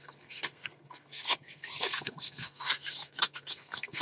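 Sheets of thick, textured scrapbooking paper in a pad being flipped by hand: an irregular run of short rustles and flicks.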